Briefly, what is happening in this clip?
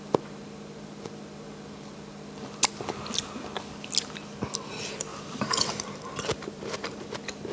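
A person chewing a soft cantaloupe melon ball close to the microphone.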